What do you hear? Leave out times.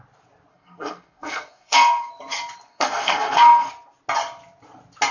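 Metal spoon scraping and clanking against the sides of a large metal cooking pot while stirring a thick tomato masala.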